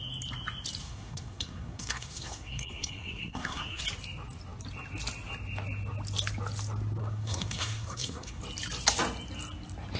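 Water splashing and dripping in a plastic paddling pool as two golden retrievers move about in it, with many small splashes and one sharper splash near the end. A thin high whine comes and goes a few times.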